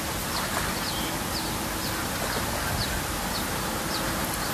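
A small bird chirping over and over, a short high falling note about twice a second, over steady outdoor background noise.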